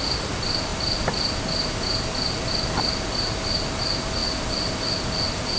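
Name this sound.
chirping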